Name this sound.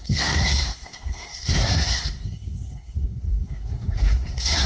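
pouring water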